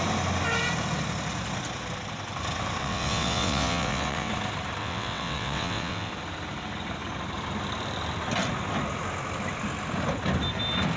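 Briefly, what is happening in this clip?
Sonalika tractor diesel engine running steadily.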